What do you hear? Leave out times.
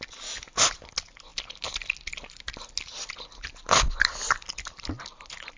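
Small dog chewing and crunching a treat: many irregular small crunches.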